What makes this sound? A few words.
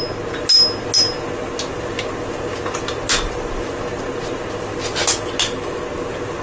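bike tools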